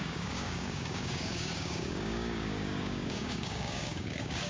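Dirt bike engines running close by, among them a Honda CRF250RX single-cylinder four-stroke, with one engine revving up and back down about two seconds in.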